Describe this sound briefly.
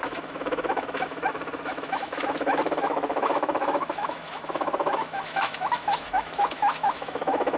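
Guinea pig eating right next to the microphone: many quick, crisp crunching clicks, with spells of rustling in the shredded-paper bedding.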